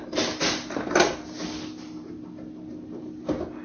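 Small clicks and handling noises as hands fit and tighten a part at the presser-foot and needle area of a CNY E960 embroidery machine: a few taps in the first second and a half, a quiet stretch, then another click near the end, over a faint steady hum.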